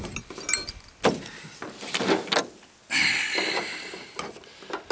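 Handling noise from a Polaris Ranger EV's onboard battery charger being turned over on a towel and a large flashlight being picked up: scattered knocks and clicks, with a sharp knock about a second in and a short scraping rustle a little after three seconds.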